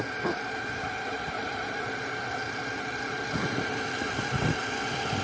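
A 1/10 scale RC crawler's Hobbywing Fusion SE brushless motor and drivetrain whining steadily as the truck pushes through deep snow. A few soft low thumps, mostly in the second half, come from the truck working through the snow.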